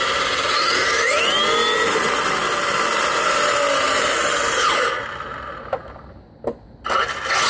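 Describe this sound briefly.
Brushless electric motor and drivetrain of a Traxxas Rustler RC truck revving with the wheels spinning free off the ground: three long bursts of whine that climbs and falls in pitch with the throttle.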